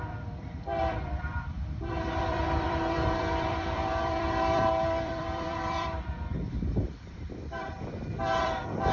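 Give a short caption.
Freight train's diesel locomotive horn blowing a series of blasts.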